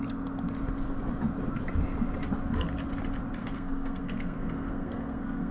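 Computer keyboard typing: a run of irregular keystrokes, busiest in the first half and thinning out after.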